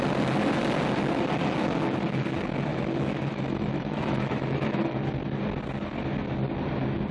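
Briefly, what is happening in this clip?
Soyuz ST-B rocket's kerosene-oxygen first-stage engines (RD-108A core and four RD-107A boosters) at liftoff.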